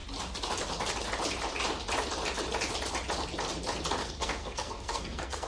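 Audience applauding, steady clapping that tapers off near the end.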